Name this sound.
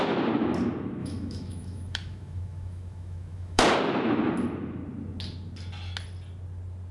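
pistol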